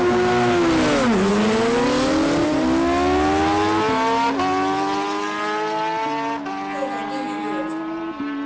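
Two inline-four sport motorcycles, a Suzuki Hayabusa and a Kawasaki Ninja 636, launching off the drag-strip start line at full throttle. The engine note dips about a second in, then climbs in a series of rising sweeps, dropping back at each of several upshifts, and slowly fades as the bikes pull away.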